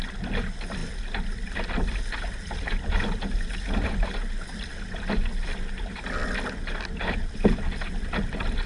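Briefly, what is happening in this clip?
Wind buffeting the microphone over the rush and slap of water against the fibreglass hull of a small racing dinghy under sail.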